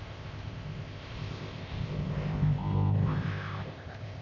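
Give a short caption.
Jeep Compass Trailhawk engine pulling under throttle while the SUV is stuck on a log ledge and its traction control tries to find grip.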